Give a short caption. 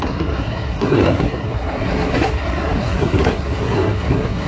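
Tokaido Line electric train running, heard from inside the front car: a steady low rumble.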